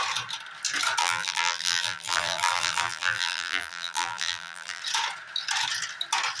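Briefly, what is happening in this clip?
Dozens of small balls rolling around the transparent plastic funnel bowls and dropping down the plastic tubes of a toy marble run.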